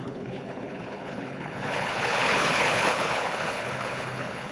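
Spiced water at a rolling boil in a steel saucepan on a gas stove: a steady bubbling hiss that swells louder about two seconds in, then slowly eases off, with tea powder floating on the surface.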